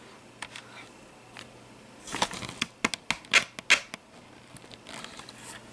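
A quick run of sharp clicks from laptop keys being pressed to pick Windows XP in the boot menu, with a few lighter taps before it. A faint steady low hum runs underneath.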